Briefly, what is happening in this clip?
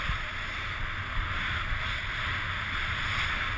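Skis hissing and scraping over tracked snow on a fast descent, with wind buffeting the camera's microphone.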